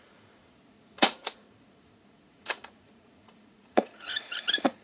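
Piano-key transport buttons of a Sony TC-63 cassette-corder being pressed: three sharp clicks about a second and a half apart, then a brief high chattering sound with one more click near the end.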